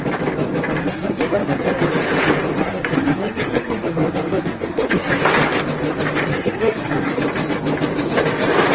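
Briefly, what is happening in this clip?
A 1920 steam locomotive running along the track, heard from its front pilot: a steady rumble and clatter of wheels on rail.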